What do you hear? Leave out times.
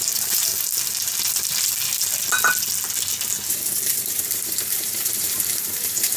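Paniakhia fish sizzling and crackling as they shallow-fry in hot oil in a pan.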